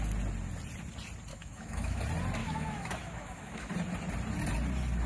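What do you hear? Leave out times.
Suzuki Samurai's four-cylinder engine revving in three bursts as it strains to climb a rock ledge.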